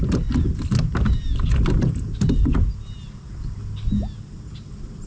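Rapid clicks and knocks from a fishing kayak and its rod-and-reel tackle while a fish that has just struck is reeled in. The clicks are dense for about three seconds, then grow quieter.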